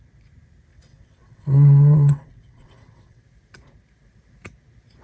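A short hummed 'hmm' from a man about one and a half seconds in, the loudest sound, with a few faint sharp clicks from a flipper folding knife being handled and worked in the hand.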